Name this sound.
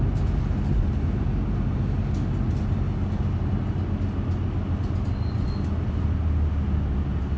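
bus engine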